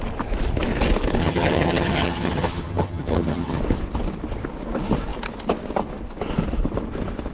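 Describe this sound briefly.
Mountain bike being ridden along a rough, grassy dirt singletrack: tyre noise and dry grass brushing the bike, with frequent knocks and rattles from the bike over the bumps and wind on the microphone.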